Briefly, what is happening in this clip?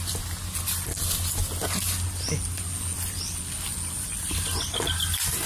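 Splashing and sharp knocks as a hand reaches into a shallow creek to check a set hook line.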